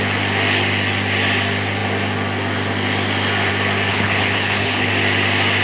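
Hot air rework station blowing a steady, soft hiss of hot air onto a phone motherboard's shielding can to melt its solder, with a low electrical hum underneath.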